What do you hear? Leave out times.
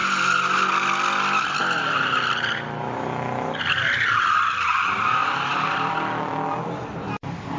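Subaru Impreza rally car's flat-four engine revving hard, its pitch climbing and falling again and again through gear changes and braking, with tyres squealing through the turns.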